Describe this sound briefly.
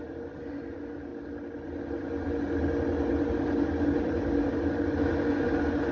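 Electric scooter hub motor spinning under throttle, driven by a repaired Xiaomi M365 Pro 2 controller board as a test that the board runs the motor.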